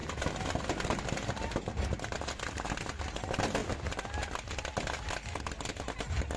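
Firecrackers packed into a burning Ravan effigy going off in a rapid, continuous crackle of sharp pops.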